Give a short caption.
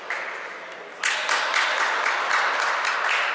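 Spectators in a sports hall clapping and cheering.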